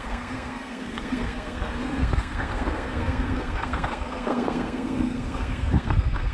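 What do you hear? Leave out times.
Wind on the microphone and the rattle and crunch of a Specialized Turbo Levo electric mountain bike riding fast over a rough dirt trail, with short humming tones a few times.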